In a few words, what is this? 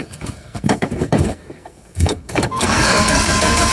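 van engine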